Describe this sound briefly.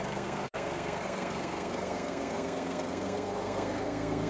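Gasoline push lawn mower running under load as it cuts grass, its engine pitch dipping and recovering a few times as it meets thicker grass.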